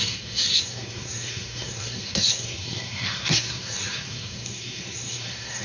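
Scattered light taps and knocks as two kittens paw at and bump against a tubular metal frame, the loudest about three and a half seconds in, over a steady low hum.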